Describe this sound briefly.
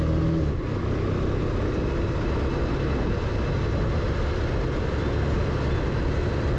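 Bajaj Pulsar 220F motorcycle being ridden, its single-cylinder engine running steadily under way.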